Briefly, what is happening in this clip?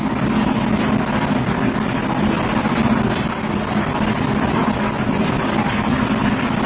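Air-mix lottery ball machine running: a steady rushing blower noise with a low hum as the balls are blown around inside the clear plastic drum.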